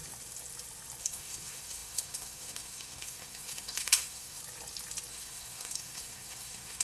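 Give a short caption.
Eggs frying in bacon grease in an electric frying pan: a steady sizzle broken by scattered sharp pops of spattering fat.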